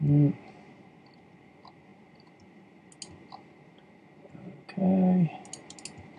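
A few scattered sharp computer mouse clicks, with a quick run of three or four clicks near the end, over a faint steady high whine.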